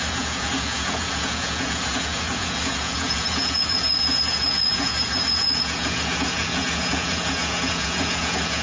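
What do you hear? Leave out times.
Manual Logan metal lathe running steadily with its chuck spinning, while a boring bar turns a brass tenon.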